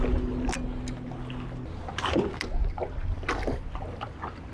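Electric trolling motor humming steadily, then cut off about two seconds in, leaving the low wash of choppy water around the boat and a few sharp clicks and knocks.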